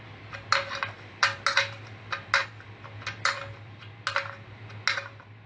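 A 14 mm steel ring spanner clinking against the oil-pan drain plug as it is fitted and turned by hand to tighten the plug. About a dozen sharp metallic clinks come at uneven spacing, each with a brief ring.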